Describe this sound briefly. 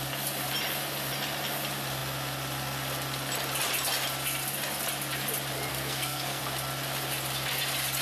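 Hydraulic excavator running at a steady low hum while an MTCR 04 demolition shear crushes reinforced concrete, with scattered clinks of breaking concrete and falling debris.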